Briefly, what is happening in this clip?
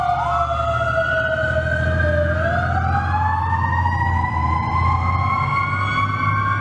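Fire apparatus sirens wailing as the trucks respond.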